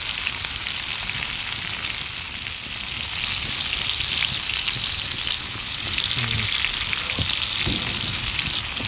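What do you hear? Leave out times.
Conecuh smoked sausage links sizzling in a cast iron skillet over a campfire.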